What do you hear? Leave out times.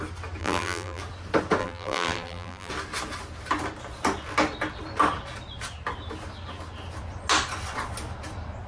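Plastic tabs and clips of a Ram truck's factory grille insert snapping and clicking as they are pried apart with a flat screwdriver: a string of sharp, irregular clicks, a few of them loud.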